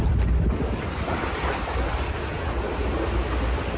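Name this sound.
sea wind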